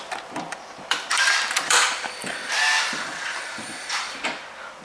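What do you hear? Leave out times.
A few light clicks and handling noises.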